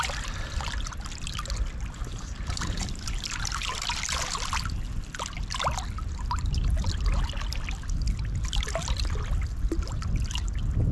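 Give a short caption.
Stream water trickling and splashing close by, in irregular little splashes.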